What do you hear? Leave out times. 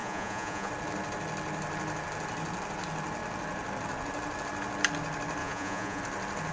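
Small clicks and taps of wires and crimp terminals being handled at a contactor.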